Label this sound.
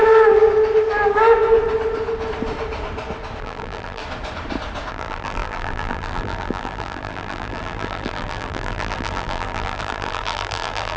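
steam whistle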